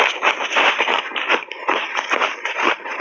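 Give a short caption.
Close-miked chewing of ice chunks layered with milk powder: dense, rapid crackling crunches as the ice shatters between the teeth, going on without a break.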